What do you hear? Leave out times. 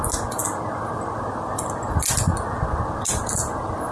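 Irregular small metallic clicks and taps of a screwdriver and a small wrench working a nut and screw tight on a capacitor end cap.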